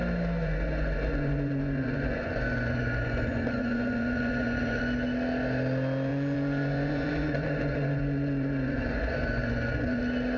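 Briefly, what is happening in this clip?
Porsche 997 GT3 Cup's flat-six engine at high revs, heard from inside the cabin, falling and rising in pitch through corners.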